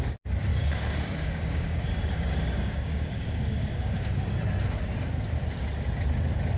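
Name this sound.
vehicle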